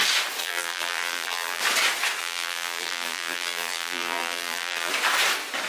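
Footsteps walking at an easy pace, about two steps a second.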